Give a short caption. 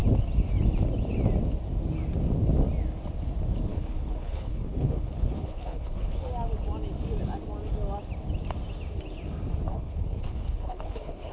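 Wind rumbling on a body-worn GoPro's microphone, with the footsteps of hikers walking on a dirt trail.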